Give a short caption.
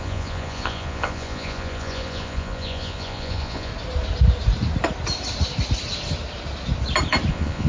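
Garden ambience: a steady low rumble of wind on the microphone.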